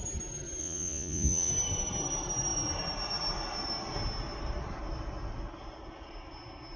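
Radio-controlled model jet's engine whining high and falling steadily in pitch as it throttles back on landing, over a low rumble.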